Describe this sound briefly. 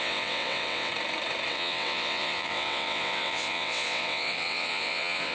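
The Detroit Diesel Series 50 inline-four diesel of a 1996 Nova RTS city bus running steadily, its pitch holding even.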